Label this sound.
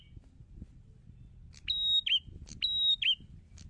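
songbird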